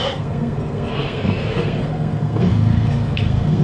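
Mouth and breath sounds of a person eating sour fruit: breathing through the nose and chewing, with a small click a little over three seconds in.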